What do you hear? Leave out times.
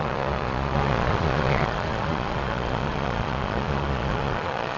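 A large truck's engine idling nearby: a steady low drone under a constant noisy wash.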